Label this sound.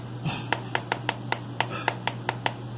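tapping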